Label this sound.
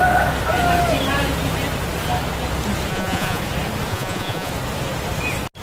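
rooster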